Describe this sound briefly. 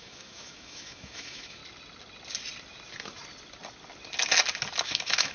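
Paper and craft supplies being handled, rustling and crinkling, with scattered light taps and clicks.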